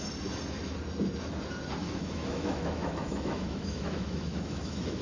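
Diesel freight locomotive backing slowly: a steady low engine rumble, with a few clicks of wheels on the rails.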